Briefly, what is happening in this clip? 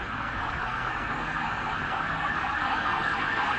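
Emergency sirens in three stretches.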